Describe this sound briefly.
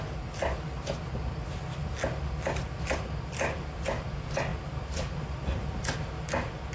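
Knife chopping on a cutting board.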